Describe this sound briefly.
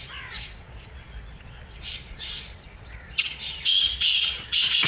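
Black francolin calling.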